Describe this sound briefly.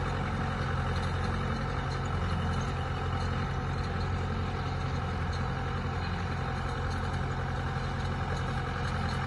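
Tractor engine running steadily, a low even drone with no change in speed or load.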